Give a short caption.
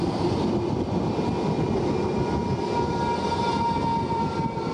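Electric low-floor tram rolling past slowly on the tight curve of a turning loop.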